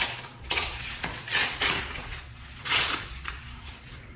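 Wrapping paper being handled and opened by hand, rustling in several short bursts.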